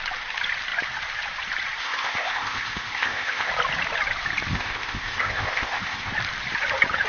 Ukmergė, Lithuania, river flow
Hydrophone recording of river Sventoji